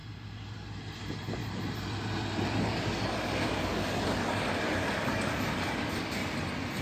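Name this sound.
freight train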